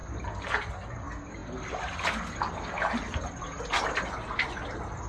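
Water sloshing and splashing around canoes moving through a narrow sea-cave tunnel, with a few sharper splashes now and then.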